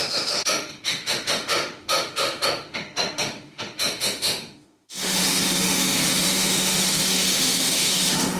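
Hammer tapping a metal punch against a metal projector cover on a steel block: quick ringing metallic taps, about five a second, then slowing to about three a second. After a short pause, a steady hiss of compressed air from a powder-coating spray gun with a low hum, lasting about three seconds and then fading.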